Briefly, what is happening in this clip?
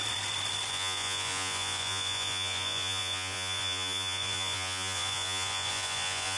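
Automatic cap assembly machine running: a steady low hum under an even mechanical hiss and clatter.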